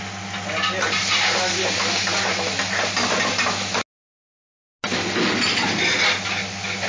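Metal ladle clinking and scraping in a frying pan as a creamy curry is stirred, over busy restaurant kitchen noise: clattering pans, background voices and a steady hum. The sound cuts out completely for about a second midway.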